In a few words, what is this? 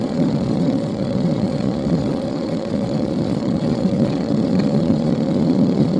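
traffic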